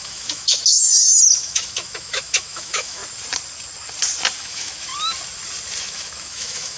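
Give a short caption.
Outdoor ambience with a steady high insect drone, scattered ticks and a few short falling chirps.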